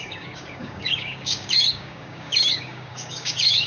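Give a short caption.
Caged budgerigars chirping and chattering.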